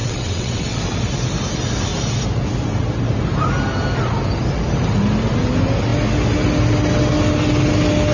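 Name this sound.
CNC router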